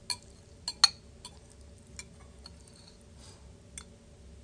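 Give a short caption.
Close-miked eating sounds: scattered sharp clicks and light taps of a utensil against a container, with chewing between them.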